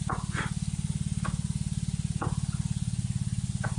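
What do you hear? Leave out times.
Hand axe chopping into a coconut palm trunk.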